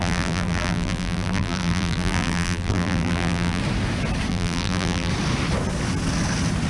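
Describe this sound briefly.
Fire hose nozzle flowing a steady water stream onto burning timber, a continuous loud rush of water and spray with a low rumble underneath.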